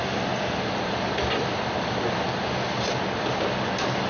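Steady background hum of the room, with two faint light clicks of a spoon and ceramic cup on the wooden counter, about one and a half seconds in and again near three seconds.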